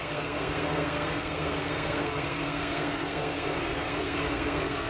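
Old International tractor's engine running steadily while driving, a constant low drone heard from inside the closed cab.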